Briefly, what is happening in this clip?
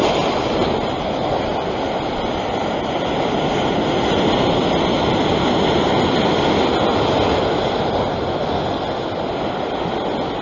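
Sea swell surging and washing over a rock ledge, foaming as it breaks and drains.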